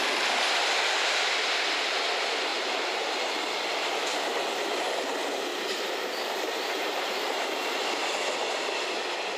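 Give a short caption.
Container freight train passing at speed, hauled by an EF210 electric locomotive with an unpowered EF66 locomotive and sixteen container wagons behind: loud, steady wheel-on-rail noise.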